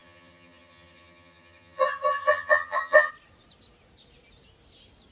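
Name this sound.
turkey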